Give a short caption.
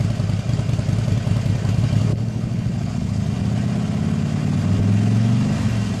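Harley-Davidson Sportster Forty-Eight (XL1200X) 1200 cc air-cooled V-twin idling through its stock Japan-market muffler, just after starting.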